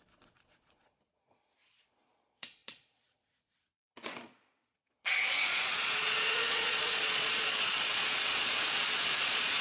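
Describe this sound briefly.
A screwdriver blade scraping red paint off a steel anvil in short, irregular scratching strokes, with brief pauses.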